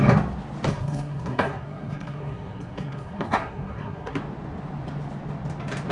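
Scattered clicks and knocks of a handpiece cable's connector being handled and pushed into a socket on a beauty machine's front panel, the loudest a dull knock just under half a second in, over a low steady hum.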